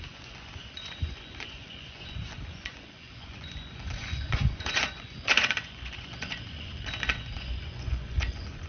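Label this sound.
bicycle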